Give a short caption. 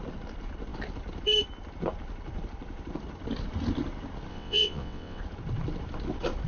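Hero Xpulse 200 single-cylinder motorcycle engine running at low speed over loose rock, with frequent knocks and clatters from the bike on the stones.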